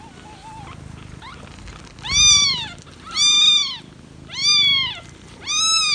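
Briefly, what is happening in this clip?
A newborn Ragdoll kitten mewing.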